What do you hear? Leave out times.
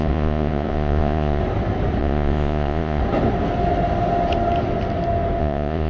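Keihan 8000 series electric train running at speed, heard from inside the passenger car.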